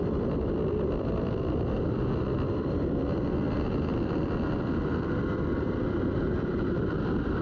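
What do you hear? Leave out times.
Twin-cylinder racing motorcycle engine running hard, its pitch rising and falling as it accelerates and shifts, under a constant heavy rush of noise.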